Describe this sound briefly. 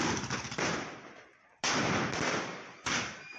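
Multi-shot aerial firework cake (sky shot) firing.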